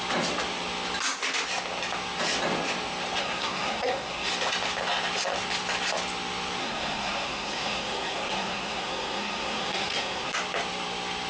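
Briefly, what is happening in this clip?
Steady electrical hum made of several fixed tones.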